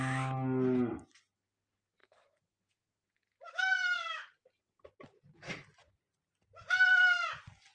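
Goats bleating: one deep, low-pitched call lasting over a second at the start, then two shorter, higher-pitched bleats about three seconds apart.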